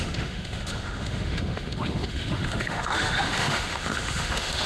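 Wind buffeting the microphone over lapping water, with small splashes about three seconds in as a rudd is released by hand at the water's surface.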